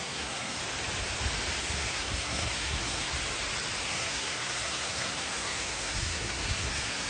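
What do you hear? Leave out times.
Hail and rain pelting a wet concrete balcony, a steady dense hiss that grows slowly louder.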